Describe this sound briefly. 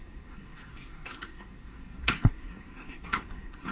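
Small metal screws being picked from a palm and started by hand into the amplifier output connector on a metal screening can: irregular light clicks, scrapes and rattles.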